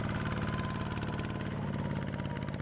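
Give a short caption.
Two-wheel walking tractor's single-cylinder diesel engine running steadily under load, pulling a loaded trailer.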